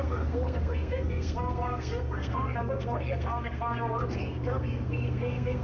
Hudson Speedway - Supermodified Heat Races
Heat Races for the SMAC 350 Supermodifieds